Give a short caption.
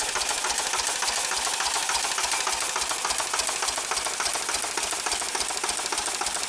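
Slavia D8 8 hp single-cylinder stationary diesel engine running steadily, a rapid, even knocking of its firing strokes.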